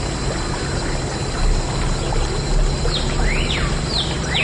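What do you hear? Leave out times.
Water pouring and trickling steadily in a thin stream, with birds chirping.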